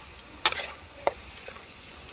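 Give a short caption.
A metal spatula stirring in a stainless steel wok.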